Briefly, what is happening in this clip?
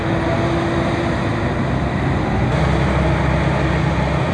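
Diesel engine of a telehandler running with a steady low drone.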